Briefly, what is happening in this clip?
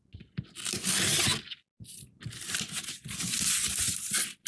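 A cardboard shipping box being opened by hand: packing tape tearing and cardboard flaps scraping, in about half a dozen rough bursts with short pauses between.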